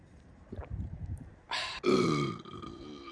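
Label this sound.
animal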